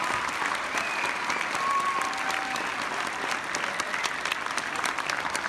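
Audience applauding steadily, with a few brief voices calling out over the clapping.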